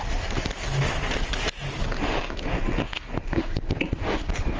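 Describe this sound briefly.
Freezer frost being bitten and chewed close to the microphone: an irregular run of crunches and crackles.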